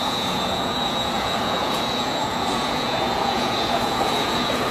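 Steady mechanical noise with a constant high-pitched whine running through it.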